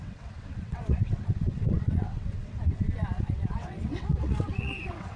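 Indistinct voices of people talking at a distance, over irregular low thuds and rumble.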